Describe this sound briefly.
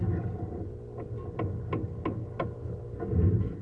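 Sewer inspection camera being pushed along a drain pipe.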